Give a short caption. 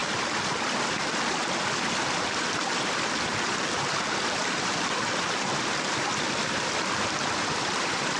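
Water of a small, shallow stream running over a little cascade: a steady, even rush of flowing water.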